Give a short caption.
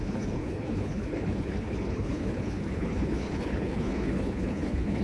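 Steady low rumble of street traffic noise, with a faint hum and scattered faint high ticks.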